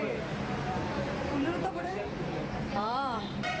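People talking in a room, with one smooth tone that rises and then falls, lasting about half a second, around three seconds in.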